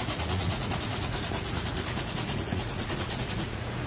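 Coloured pencil scribbling fast back and forth on paper, shading in an area: rapid, even rubbing strokes, about ten a second, that fade out near the end, followed by a single short knock.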